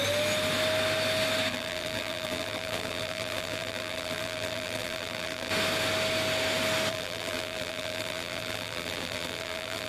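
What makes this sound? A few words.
vacuum cleaner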